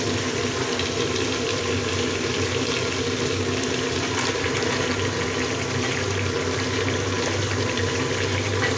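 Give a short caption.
Raw mutton pieces sizzling steadily as they fry in hot oil and onions in an aluminium pressure cooker.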